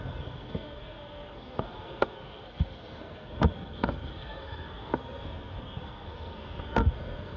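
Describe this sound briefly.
Runners' footfalls on a rubberized indoor track: scattered sharp thumps and slaps at uneven intervals.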